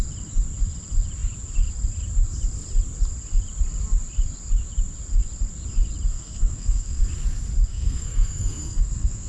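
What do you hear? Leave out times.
Field insects, crickets or similar, chirring in a steady high-pitched drone.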